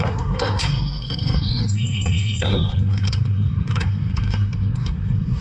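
A songbird whistling and then giving a quick run of about five chirps, about one and a half seconds in, over a steady low hum and scattered light clicks.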